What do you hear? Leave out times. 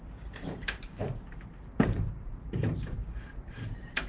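Steel pry bar levering and knocking at wooden floorboards in hand demolition: irregular knocks and scrapes of metal on wood, several sharp ones spread through.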